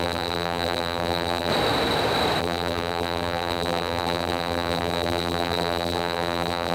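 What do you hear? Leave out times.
Steady machinery noise in a research reactor hall, an even rushing hum with a constant high-pitched whine over it.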